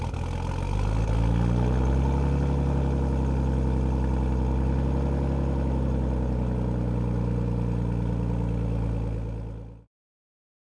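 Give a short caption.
Turbocharged Nissan Skyline GTS-t straight-six starting through a large-bore aftermarket exhaust.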